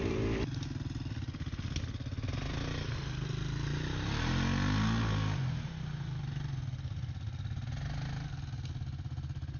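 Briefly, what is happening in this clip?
ATV engine running on a trail ride, its note rising and falling with the throttle.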